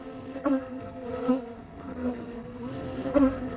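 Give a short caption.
Bee buzzing.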